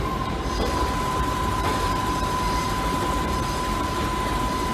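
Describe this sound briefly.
Aurizon freight train running over the rails with a low rumble and a steady, high-pitched wheel squeal.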